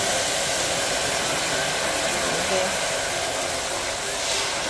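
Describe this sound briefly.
Barbecue marinade sizzling on a preheated stainless steel wok around a rack of pork ribs.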